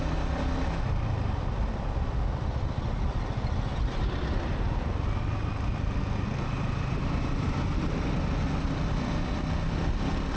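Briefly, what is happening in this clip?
Yamaha XSR 155's single-cylinder engine running under way, heard from the rider's seat over a steady rush of wind and road noise. Its note holds a steady pitch.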